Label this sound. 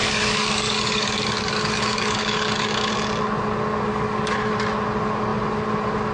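angle grinder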